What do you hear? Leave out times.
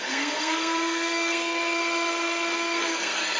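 Handheld concrete floor grinder and shop vac switched on together, the grinder's motor whining up to speed.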